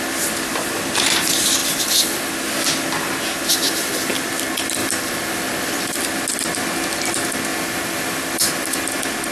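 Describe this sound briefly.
Lock pick and tension wrench working in the keyway of a Master Excell M5 four-pin padlock: irregular small metallic clicks, ticks and scrapes as the pick rakes and sets the pins, a few of them sharper and louder.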